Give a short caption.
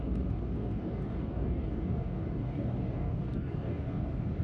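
Automatic car wash heard from inside the car: a steady, loud rushing noise of the wash equipment, water spray and air blowers, with no let-up.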